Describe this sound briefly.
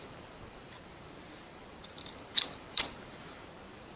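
Clicks of a .22 rifle's box magazine and a cartridge being handled while the magazine is loaded with one round.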